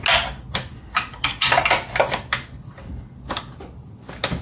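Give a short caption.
A hand tool clicking and scraping against the plastic governor gear and its shaft inside an open Predator 212 crankcase as the gear is pried off.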